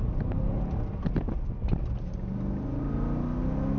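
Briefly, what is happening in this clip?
BMW E92 M3's S65 V8 with an M Performance exhaust accelerating hard, heard from inside the cabin.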